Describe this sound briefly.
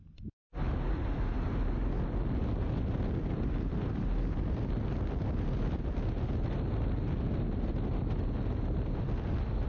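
Loud steady rush of wind and aircraft engine noise through the open door of a small skydiving plane at altitude, starting abruptly after a faint quieter stretch.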